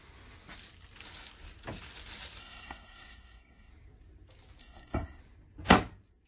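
Rustling, crinkling handling noise, then two knocks as the two hinged doors of a wooden overhead cupboard are pushed shut one after the other, the second knock the louder.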